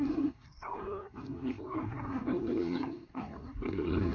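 Wolf pups growling as they feed together on a large raw meaty bone. A short wavering whine cuts in about a second in, and a brief falling whine follows just after.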